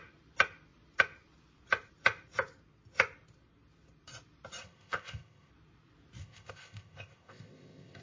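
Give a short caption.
Knife chopping on a cutting board.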